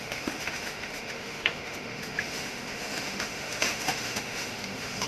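Plastic bubble-wrap packaging rustling and crinkling as it is pulled open by hand, with scattered small crackles and clicks.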